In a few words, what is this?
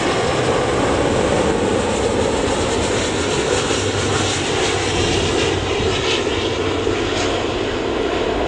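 jet airliner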